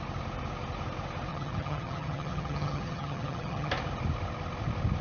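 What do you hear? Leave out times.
Detroit Diesel 9.0L V6 two-stroke diesel in an International bucket truck, idling steadily.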